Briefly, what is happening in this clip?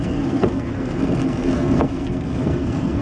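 Car moving slowly in the rain, heard from inside the cabin: a steady low engine and road hum.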